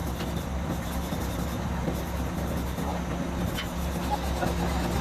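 Steady low machine hum, with a few faint taps and clicks as a metal radiator tank is handled at the bench.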